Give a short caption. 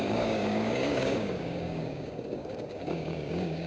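ATV engine running under constantly changing throttle, its pitch rising and falling over and over as it revs up and eases off.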